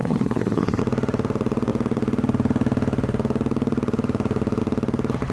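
A BMW G650 Xchallenge's single-cylinder thumper engine runs steadily at low revs. Its firing strokes come as a rapid, even pulse, with no revving.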